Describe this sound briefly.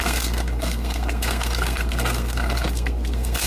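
Small plastic bags of diamond-painting drills crinkling irregularly as they are handled and sorted.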